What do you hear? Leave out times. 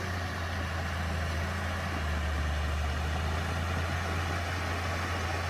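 Komatsu D31P bulldozer's diesel engine running steadily, a continuous low drone.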